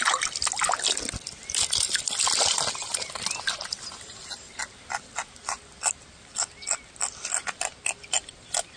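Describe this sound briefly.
Water splashing in loud bursts as a small fish is swung out on the line and thrashes at the surface.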